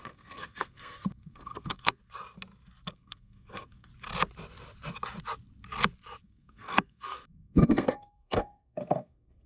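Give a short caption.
Camp cooking sounds.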